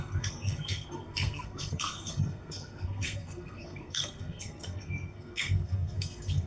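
Close-up chewing of soft boiled dumplings: wet mouth smacks and clicks at irregular intervals over soft jaw thuds.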